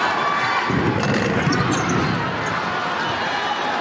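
A basketball being dribbled on a hardwood court over the steady noise of a large arena crowd.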